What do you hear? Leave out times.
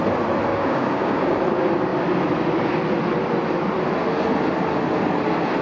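Jet engines of a Boeing 747-8 landing: a steady, loud jet roar with a faint tone that slowly falls in pitch as the airliner passes and touches down, going on through the landing roll.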